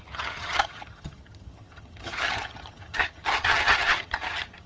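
Packaging rustling and crinkling in several short bursts as a padded Jiffy bag is handled and the small boxed product is pulled out of it.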